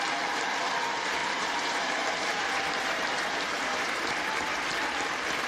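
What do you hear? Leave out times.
Long, steady applause from a large crowd of House members clapping.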